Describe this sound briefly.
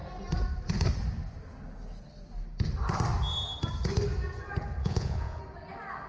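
A volleyball bouncing several times on a hardwood gym floor, each bounce a sharp smack that rings in the big hall. Voices and chatter from players and spectators run underneath.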